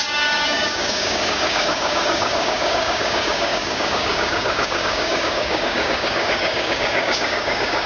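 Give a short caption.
Indian passenger train running on the tracks: a steady, loud rumble of wheels and carriages with some rail clatter.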